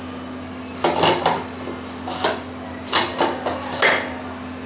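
Plastic lens hood being fitted and twisted onto the front of a Sigma 150-500mm telephoto lens: a few short bursts of scraping and clattering, then a sharp click about four seconds in as it seats, the loudest sound.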